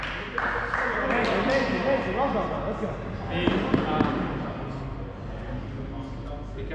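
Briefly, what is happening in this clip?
Futsal ball being kicked and bouncing on a sports-hall floor, with sharp knocks scattered through, under constant shouting and calling from the players.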